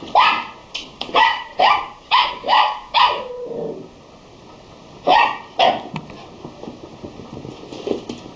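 Cavalier King Charles Spaniel puppy giving short, high-pitched play barks: about six quick barks in a row, then two more a couple of seconds later, then it stops.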